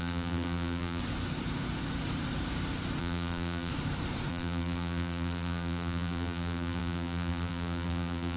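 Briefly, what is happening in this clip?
Water cannon truck running steadily, a low, even engine drone with no change in speed.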